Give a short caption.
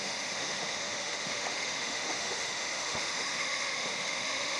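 Radio-controlled TRX4 rock crawler driving, its 550-size 21-turn brushed motor and geared drivetrain giving a steady whine that changes pitch a few times as the throttle varies. Scattered knocks and clicks come from the chassis and tyres working over the ground.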